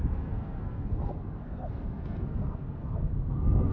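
Metal detector sounding on a buried target: several short tones that rise and fall, then a held steady higher tone near the end, as the coil sweeps over a target reading 30, which the detectorist takes as typical of a quarter. Steady wind rumble on the microphone underneath.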